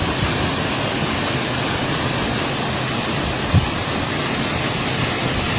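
Tall waterfall plunging down a rock face: a steady, unbroken rush of falling water, with a brief low bump about three and a half seconds in.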